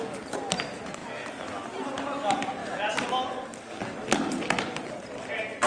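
A basketball bouncing on a gym's hardwood floor during play, a handful of sharp, irregular thuds with the loudest near the end, echoing in the hall. Spectators' voices chatter faintly underneath.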